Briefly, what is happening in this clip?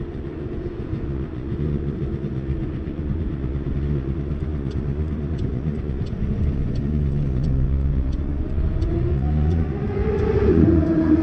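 50cc scooter engine running while riding.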